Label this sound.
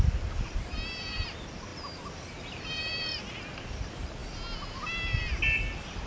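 animal call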